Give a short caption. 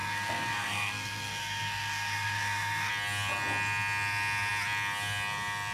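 Electric hair clippers running steadily with an even buzz.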